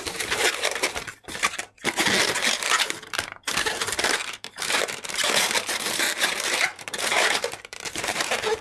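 Latex 260Q modelling balloons rubbing and squeaking against each other and the hands as they are twisted and pinched into shape. The sound comes in rough, crinkly spells broken by several short silences.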